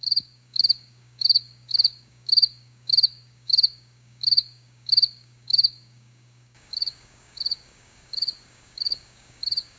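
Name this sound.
cricket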